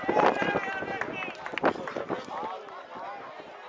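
Men shouting on a football pitch, loud in the first couple of seconds and then fainter, with one sharp knock about two seconds in.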